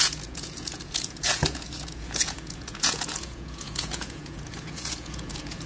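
Trading-card pack wrapper crinkling and being torn open by gloved hands, a run of sharp crackles that thin out near the end.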